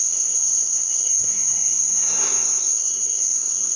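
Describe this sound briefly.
Dense chorus of insects in the rainforest, a steady high-pitched drone that never lets up.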